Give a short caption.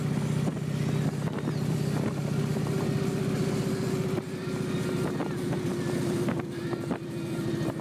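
Harley-Davidson CVO touring motorcycle's V-twin engine running steadily at road speed, heard from the saddle.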